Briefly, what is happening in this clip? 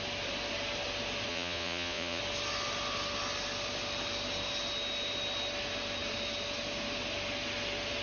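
Sliding-table saw's motor and blade running steadily, a constant whirring hum with one steady tone through it.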